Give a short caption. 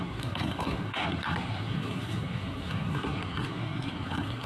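Plastic-wrapped canvas packs being handled and set down on a wooden table: scattered light clicks, taps and crinkles.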